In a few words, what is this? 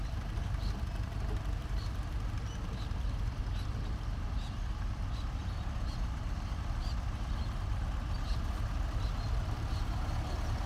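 tractor engine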